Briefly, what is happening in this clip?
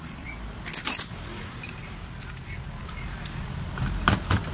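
Small metal parts of a diesel injection pump clinking and tapping against the pump body and steel workbench as it is reassembled by hand.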